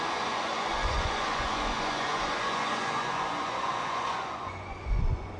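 Handheld heat gun blowing a steady rush of air over wet epoxy resin, which pops surface bubbles. It is switched off and winds down about four and a half seconds in, followed by a low thump near the end.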